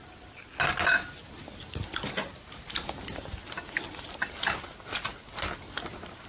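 A ceramic bowl is set down with a clatter about a second in. Then chopsticks toss crisp lettuce and herbs in a bowl, rustling with small clicks against the bowl.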